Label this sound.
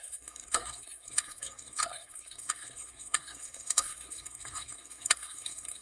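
spoon and pan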